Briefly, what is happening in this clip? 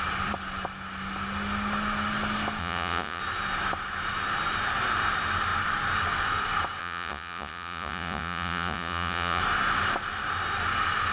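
Sport motorcycle engine pulling under wind rush, its note rising and falling with the throttle.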